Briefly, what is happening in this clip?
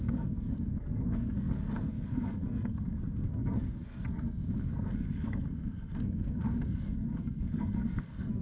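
Steady rumbling wind noise on the microphone, with water washing along the hull of a pedal kayak under way on choppy sea.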